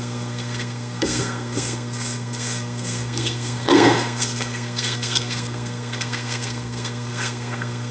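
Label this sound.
paintbrush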